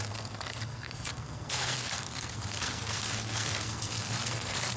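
Thin plastic shopping bag crinkling and rustling with irregular crackles as hands hold it open and work seasoning into pieces of raw meat. It gets louder and denser about two seconds in.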